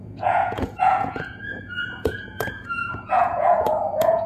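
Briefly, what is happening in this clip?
A dog barking and yelping in several bursts, with a few sharp clicks of scissors snipping.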